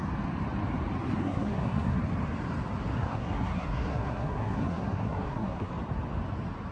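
Low, choppy rumble of wind buffeting the microphone, steady throughout.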